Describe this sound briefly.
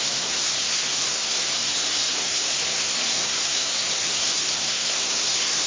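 Heavy rain falling steadily on corrugated metal roofs and wet ground, an even hiss that does not let up.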